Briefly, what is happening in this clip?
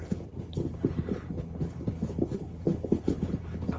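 Soft, irregular thumps and taps on carpet as kittens play with a swung yarn wand toy.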